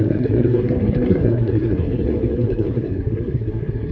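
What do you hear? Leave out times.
Motorcycle engine running at low revs while the bike rolls slowly, a steady low rumble with slight rises in revs.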